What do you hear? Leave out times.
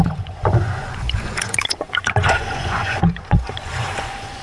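Water heard from underwater through a waterproof camera housing: a muffled, steady sloshing with a faint hum.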